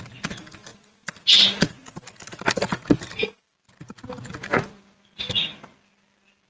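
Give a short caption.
Computer keyboard typing: faint, sparse keystrokes at irregular intervals, with short pauses between them.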